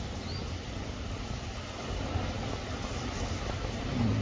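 Low, irregular rumble of wind buffeting the microphone, with a faint wash of surf behind it.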